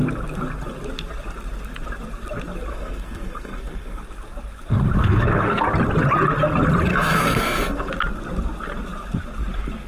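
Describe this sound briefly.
Scuba diver breathing through a regulator underwater.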